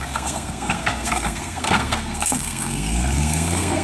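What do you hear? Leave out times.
Caterpillar 426F2 backhoe loader's diesel engine running.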